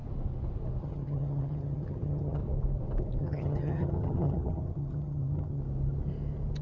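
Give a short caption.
Vehicle driving slowly over a rutted, muddy dirt road, heard from inside the cabin: a steady low engine hum and tyre rumble.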